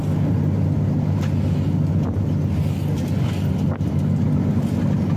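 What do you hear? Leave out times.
Delivery truck's engine running steadily at cruising speed, a constant low drone under road and tyre noise, heard from inside the cab.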